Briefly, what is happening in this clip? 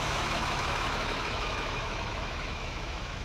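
Large farm tractor's diesel engine running steadily close by, a constant low rumble.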